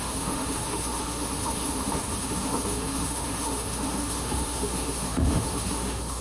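Kitchen faucet running steadily into the sink while hands are washed under it, with one short thump about five seconds in.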